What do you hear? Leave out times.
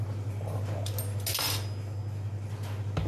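Wooden rolling pin knocking and clattering on a wooden pastry board while dough is rolled out: a few irregular sharp knocks over a steady low hum.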